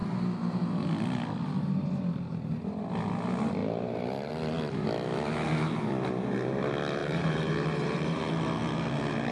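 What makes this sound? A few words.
motorcycle engine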